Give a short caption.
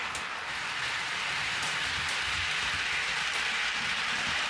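A quick run of sharp clicks as plastic HO scale shipping containers are set onto a model well car.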